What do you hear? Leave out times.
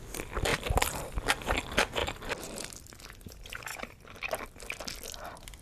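Close-miked eating: a person chewing mouthfuls of fried rice and noodles, with many quick, irregular wet mouth clicks.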